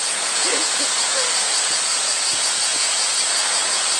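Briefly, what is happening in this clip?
Steady drone of summer insects.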